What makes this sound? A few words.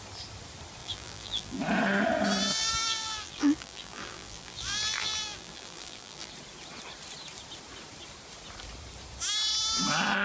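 sheep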